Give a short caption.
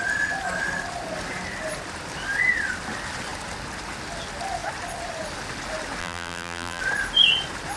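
Female white-breasted waterhen calling.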